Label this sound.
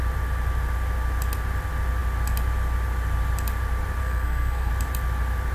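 computer mouse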